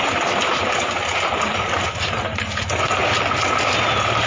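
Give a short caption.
Plastic toy truck wheels rattling and clattering over brick paving as the loaded truck is pulled along.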